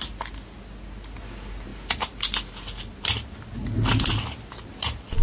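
Handling noise from a 3D-printed plastic lock turned over in the hands: a handful of short, sharp clicks and taps, with a soft rubbing sound about four seconds in.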